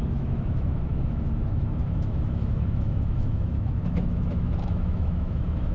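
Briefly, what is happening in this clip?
Steady low rumble of a Hino common-rail diesel coach's engine and tyres heard from inside the passenger cabin while it cruises, with scattered light clicks and rattles.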